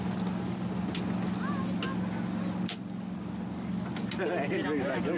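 Pontoon boat's engine running steadily underway, a constant hum, with a sharp tap about three seconds in and faint voices near the end.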